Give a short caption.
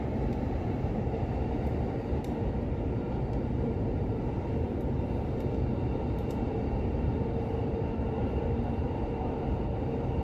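Train running: a steady, loud rumble and rattle.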